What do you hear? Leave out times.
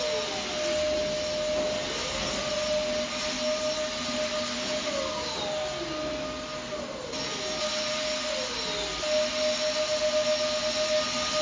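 Handheld electric fogging sprayer running steadily: a motor hum over a rushing hiss.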